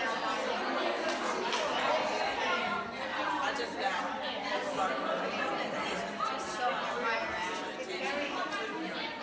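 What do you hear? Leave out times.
Chatter of many people talking at once, several overlapping conversations with no single voice standing out.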